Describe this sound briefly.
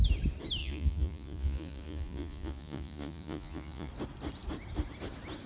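Soft rustling and low handling rumble from a phone pressed against a sheep's wool as the sheep is stroked.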